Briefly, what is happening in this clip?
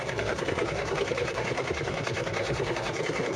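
Field Marshall tractor's single-cylinder two-stroke diesel idling out of gear, a steady, even beat from the engine and exhaust.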